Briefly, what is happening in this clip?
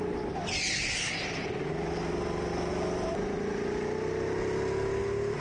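Go-kart engine running at racing speed, its pitch rising and falling with the throttle through corners.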